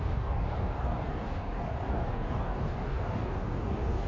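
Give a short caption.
Car driving along a road at speed: a steady, unbroken rumble of road and wind noise.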